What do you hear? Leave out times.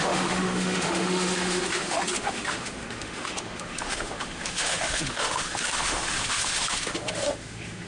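Water splashing and dripping as hands work in shallow muddy water and fish are dropped into a plastic tub of water.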